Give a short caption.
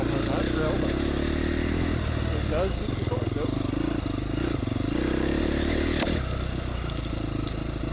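Husqvarna dirt bike engine heard close up from the rider's camera, revving up and down on the trail.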